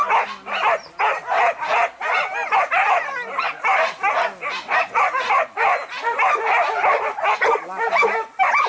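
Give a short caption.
A pack of hunting dogs yelping and baying, many high calls overlapping without a break, as dogs do when chasing on the scent of wild boar.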